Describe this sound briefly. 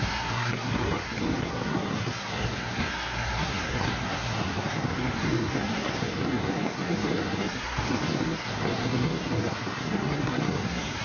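Wind buffeting the microphone in uneven gusts over the steady rush of choppy sea water.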